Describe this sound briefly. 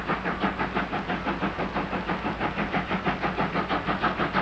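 Steam locomotive hauling a train.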